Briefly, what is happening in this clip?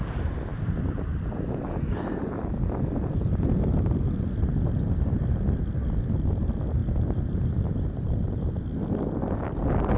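Wind buffeting the microphone of a camera on a moving bicycle, a steady low rumble mixed with road noise.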